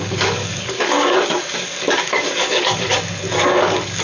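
Chopped onions frying in mustard oil in an aluminium pressure cooker, sizzling steadily while a metal spatula scrapes and stirs them in a handful of irregular strokes. The onions are nearly browned.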